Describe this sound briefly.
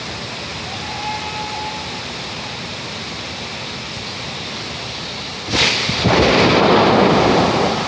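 Steady rain.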